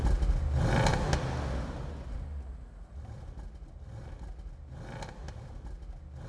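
Car engine revving loudly, then dropping to a quieter steady low running about one and a half seconds in, with a couple of sharp clicks early on the loud part.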